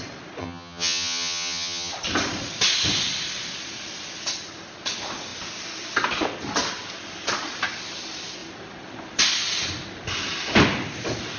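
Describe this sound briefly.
Paper-core gluing machine at work.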